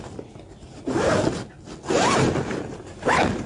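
Zipper on a mesh fabric packing cube being pulled in three short strokes.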